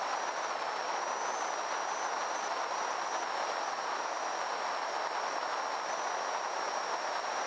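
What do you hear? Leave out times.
Zenith CH 650's UL Power UL360iS four-cylinder engine and propeller throttling up for take-off.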